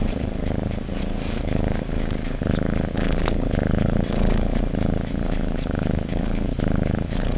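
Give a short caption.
Calico house cat purring steadily close up.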